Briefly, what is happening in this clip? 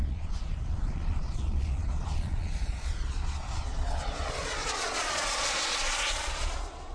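Turbine engine of a radio-controlled scale Yak-130 jet flying past.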